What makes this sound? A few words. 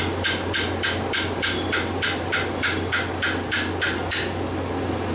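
hammering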